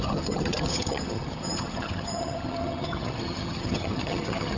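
Leaves and twigs crackling and rustling as someone pushes through dense bankside vegetation: a flurry of short crackles at the start and a few more about four seconds in.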